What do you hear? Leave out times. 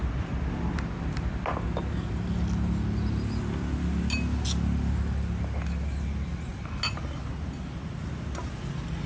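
Knife chopping carrot sticks into small dice on a wooden chopping board.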